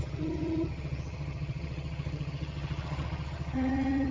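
Motorbike engine running at a steady pace while riding, its firing pulses even throughout. A few short held pitched tones sound over it: two in the first second and one near the end.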